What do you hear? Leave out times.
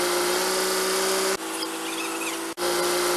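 A machine motor running steadily with a pitched whine over a hiss.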